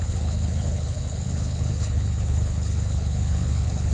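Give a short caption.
Steady low mechanical rumble as a rusty 1958 Ford pickup is pulled slowly up onto a car-hauler trailer.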